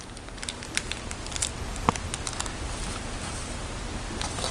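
Small crinkles and light ticks from a candy-kit packet being handled and its contents tipped into a plastic tray, with a cluster of sharper crinkles near the end.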